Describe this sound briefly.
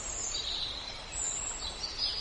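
Nature-sound ambience: songbirds chirping and singing in several spells of quick high notes over a steady, even outdoor hiss.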